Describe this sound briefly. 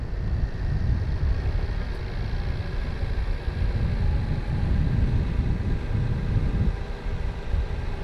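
Versatile 365 tractor's diesel engine running under a heavy low rumble as the tractor moves.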